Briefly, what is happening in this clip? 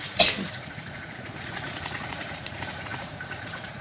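Hands sloshing through shallow muddy ditch water while feeling for fish.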